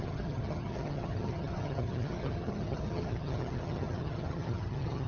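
Rutan Defiant's front piston engine and propeller running steadily at about 1,000 rpm, heard from inside the cockpit, with the rear engine shut down.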